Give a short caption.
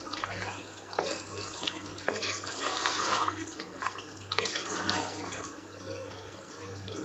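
Thick curry sauce simmering in a pot.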